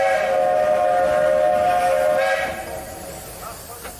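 Steam locomotive's whistle blowing one long steady blast of several close tones that cuts off about two and a half seconds in, leaving a faint hiss of steam.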